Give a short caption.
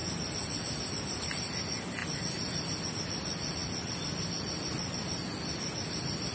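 Steady, unbroken high-pitched drone of an insect chorus.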